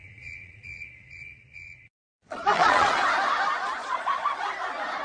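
A faint high tone pulses a little over twice a second and stops about two seconds in. After a short gap, people laugh loudly.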